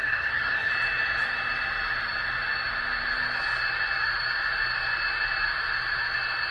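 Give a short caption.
Märklin mSD3 sound decoder in a BR 218 model locomotive playing the diesel engine running sound through the model's small speaker, a steady, tinny, noisy drone.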